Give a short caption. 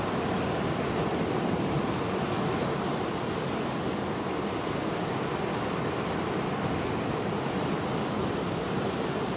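Mediterranean surf: rows of waves breaking and washing over rocks on the shore, a continuous loud rush of churning water.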